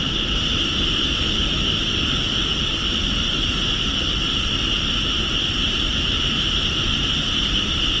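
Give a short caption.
Steady, unbroken chorus of frogs from nearby rice paddies at night, over a low background rumble.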